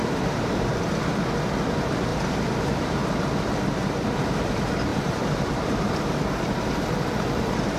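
Semi truck cruising at highway speed, heard from inside the cab: a steady drone of the diesel engine mixed with tyre and road noise.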